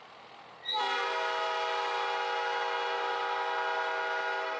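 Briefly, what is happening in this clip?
Nathan Airchime P5 five-chime train horn, running on compressed air, blown in a series of blasts.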